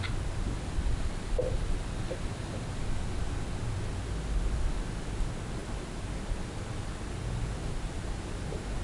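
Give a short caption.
Steady hiss of background noise on the recording.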